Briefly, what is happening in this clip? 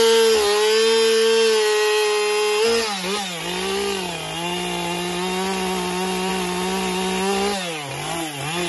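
Husqvarna two-stroke chainsaw cutting into an upright log. The engine holds high revs through each cut.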